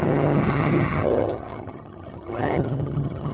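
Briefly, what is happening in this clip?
RC car driven over rough concrete: its motor whine rises and falls with the throttle over a rumble of tyres and chassis rattle.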